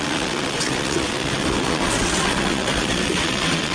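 Steady indoor room noise with a low hum, typical of ventilation, and the machining centre standing idle. A few faint clicks come about a second in, and a brief hiss at about two seconds.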